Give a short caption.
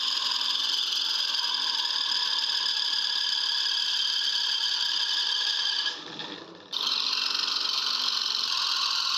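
Motor-driven hole saw cutting into a wooden blank: a loud, steady scraping screech of the teeth in the wood.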